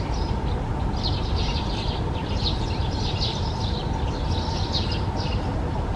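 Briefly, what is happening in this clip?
Small songbirds singing in a near-continuous run of short, high-pitched chirping phrases over a faint steady hum.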